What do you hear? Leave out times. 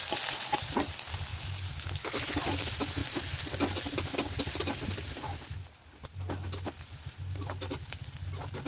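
Sliced onions and green chillies frying in hot oil in a kadai.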